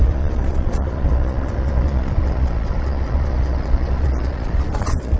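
Mercedes-Benz O 404 coach's diesel engine idling, a steady low rumble, with a couple of short clicks over it.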